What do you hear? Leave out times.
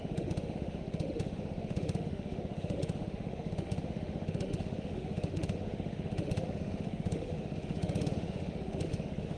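Several small go-kart engines idling steadily together, with no revving.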